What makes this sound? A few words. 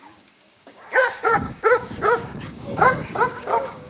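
dog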